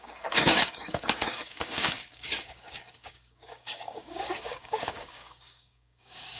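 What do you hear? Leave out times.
Handling of trading-card packaging: plastic top loaders and a cardboard blaster box clicking and rustling in gloved hands.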